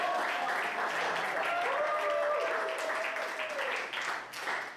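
Audience applauding with voices cheering over the clapping; the applause dies away near the end.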